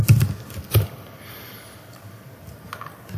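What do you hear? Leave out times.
Computer keyboard typing.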